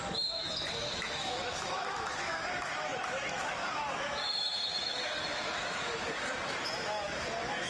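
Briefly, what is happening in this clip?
Basketball game on a hardwood court: the ball bouncing and players moving, with shouted calls from players and onlookers, echoing in a large hall. Several brief high-pitched squeals sound during play.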